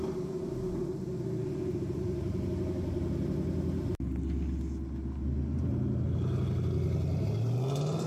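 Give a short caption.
2022 Mustang GT's 5.0 L Coyote V8 running through a Steeda H-pipe with the factory resonator removed, giving an old-school rumble. It idles steadily at the exhaust tips.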